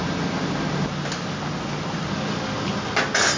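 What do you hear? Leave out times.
Kitchen clatter: dishes and metal utensils knocking and clinking.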